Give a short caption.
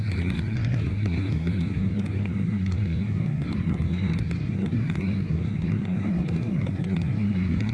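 Quad bike (ATV) engine running while riding over rough ground, its note rising and falling with the throttle.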